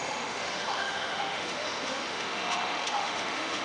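Indoor shopping-concourse ambience: a steady background wash with faint distant voices, and a scatter of light, sharp clicks in the second half.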